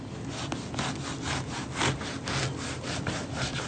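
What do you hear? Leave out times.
Long Victorinox sashimi knife sawing back and forth through a crusty loaf on a wooden board, the blade rasping against the crust in many short crackles.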